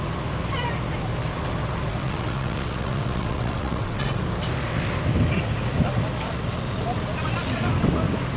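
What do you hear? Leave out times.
Steady low diesel drone of a truck driving slowly up the ramp onto a roll-on/roll-off ferry's car deck, with distant voices calling now and then and a few sharp knocks.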